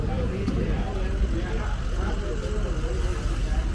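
Indistinct chatter of people talking over a steady low rumble.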